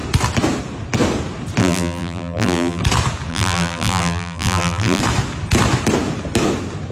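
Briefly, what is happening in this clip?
Fireworks display.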